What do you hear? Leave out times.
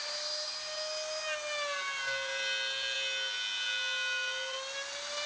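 Handheld wood router running at high speed while routing a relief carving into a wooden panel: a steady high whine over the hiss of the cut, its pitch wavering slightly as the bit is fed through the wood.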